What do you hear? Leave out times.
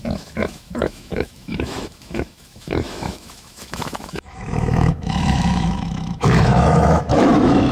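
A run of different animal calls.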